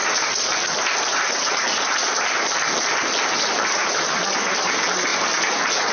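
Audience applauding: steady, dense clapping from a small crowd in a gallery room.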